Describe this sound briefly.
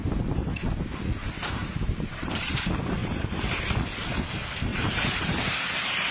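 Gale-force south-easter wind buffeting the phone's microphone in heavy, uneven gusts.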